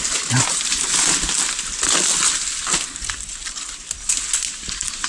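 Irregular rustling and crackling of dry leaves and forest litter being handled, with scattered sharp clicks and one louder rustle about two seconds in.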